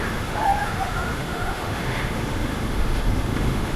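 Outdoor ambience: a low rumble of wind on the microphone, with a few faint, short bird calls about half a second in and again about two seconds in.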